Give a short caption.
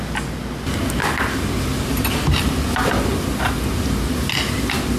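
Dishes and metal utensils clinking and clattering: irregular sharp clinks, a few ringing briefly.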